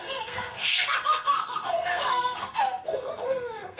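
Four babies laughing together in several high-pitched bursts of giggles.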